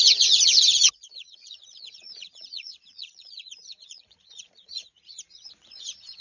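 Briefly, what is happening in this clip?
A crowd of day-old mail-order chicks of mixed breeds (Buff Orpington, Rhode Island Red, Leghorn, Dominique) peeping, many high chirps overlapping.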